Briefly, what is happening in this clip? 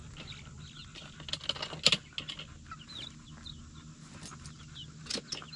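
A group of young chickens peeping and clucking as they come out of a plastic pet carrier.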